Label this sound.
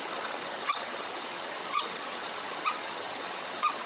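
animal call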